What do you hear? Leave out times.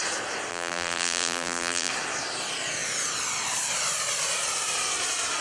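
Turbine engines of two radio-controlled model jets running at high power as they hover and manoeuvre: a steady, loud jet hiss whose tone sweeps slowly up and down in waves as the jets move about.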